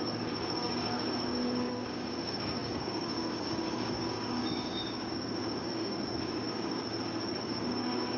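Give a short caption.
Hand sanding of the welded crack on an aluminium alloy wheel rim with an abrasive pad, over a steady high-pitched whine and hum of shop machinery running throughout.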